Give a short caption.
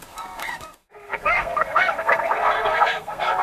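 Snow goose calls: many overlapping high, yelping honks from a large flock.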